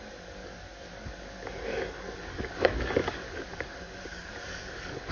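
Dry tall grass rustling and crackling against clothing and underfoot as a person moves slowly through it, quiet at first, then intermittent, with a few sharper crackles about two and a half seconds in.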